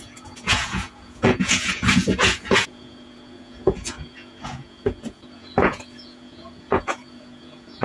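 A metal bench scraper chopping down through bread dough onto a wooden work surface: five sharp knocks roughly a second apart as the dough is cut into pieces. These follow a couple of seconds of rustling and scraping from hands working on the floured board.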